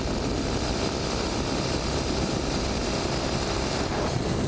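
Motorcycle engines running while riding at speed, with steady wind rush on the microphone.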